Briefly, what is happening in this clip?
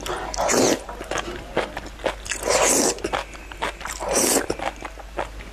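Close-miked eating sounds: noodles in chili sauce being slurped and chewed with the mouth open and wet.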